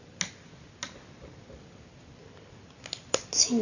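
Rubber loom bands snapping against fingers as they are stretched and pulled over one another: a sharp click about half a second in, another a second in, then a quick cluster of clicks near the end.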